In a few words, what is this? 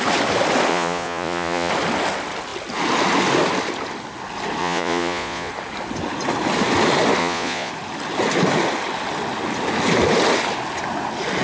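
lake waves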